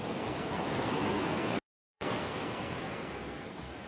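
Waves breaking on a beach: the surf swells to a crash in the first second and a half, then fades as the wash runs out. The sound drops out completely for a moment about two seconds in.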